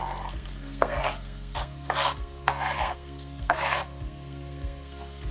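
Chopped celery and onion scraped off a cutting board with a knife and dropped into a stainless steel pan of hot melted butter: several short scrapes and clatters in the first half, then a quieter sizzle as the vegetables start to fry.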